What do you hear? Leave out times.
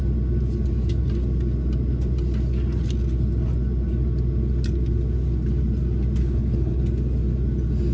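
Steady low rumble of a Boeing 737-800 taxiing, heard from inside the cabin: its CFM56 engines at idle and the rolling airframe, with faint clicks and rattles now and then.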